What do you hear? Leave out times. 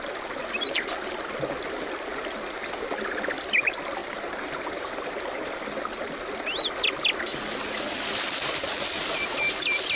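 A small forest stream trickling steadily, with birds chirping in short, scattered calls.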